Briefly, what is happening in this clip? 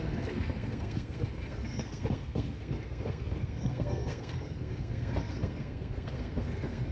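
Train rolling along the track, heard from an open coach doorway.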